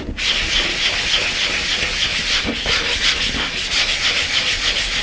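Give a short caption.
Sandpaper of about 220 grit on a hand sanding block, rubbed in rapid back-and-forth strokes over a thin plywood sheet. The sanding comes in stretches, broken by three short pauses.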